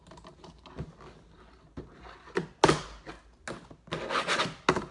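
Fingerboard knocking and sliding on a cardboard game box and the tabletop: several sharp clacks, the loudest about three seconds in, and a short scraping rub just after four seconds.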